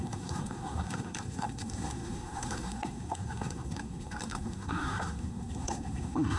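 Scattered small clicks and gritty crunches from a graphite exothermic-welding mould and its steel handle clamp being handled in gravelly soil, with a sharper click about five and a half seconds in as the clamp handles are worked open. A faint steady hum runs underneath.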